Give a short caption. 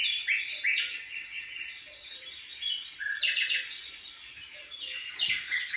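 Small songbirds chirping and twittering without a break: many quick high chirps and short trills overlapping one another.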